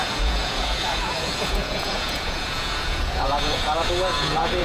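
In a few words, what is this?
shouting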